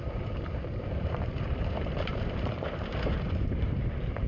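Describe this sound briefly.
Cruiser bicycle ridden over loose gravel, with wind buffeting the microphone and scattered clicks and knocks from the tyres and bike.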